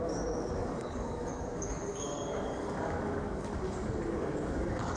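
Echoing sports-hall noise during an indoor football match: indistinct spectator chatter with short high squeaks, typical of trainers on the hall floor. The noise gets louder about four and a half seconds in.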